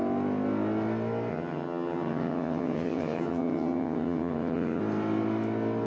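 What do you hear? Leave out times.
BMW E92 M3's V8 engine heard from inside the cabin, accelerating hard through the gears.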